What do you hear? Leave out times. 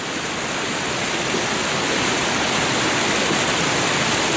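Rushing river water over rocks, a steady hiss.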